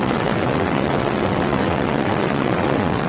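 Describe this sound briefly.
HH-60G Pave Hawk helicopter flight noise: a steady, dense roar of rotors and turbines mixed with rushing wind.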